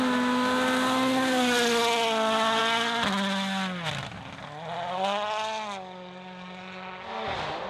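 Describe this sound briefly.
Toyota Yaris WRC rally car's 1.6-litre turbocharged four-cylinder engine at high revs, passing at speed on a loose gravel road. The revs drop and climb again many times as it shifts gear and lifts for corners, with tyres and gravel hissing underneath.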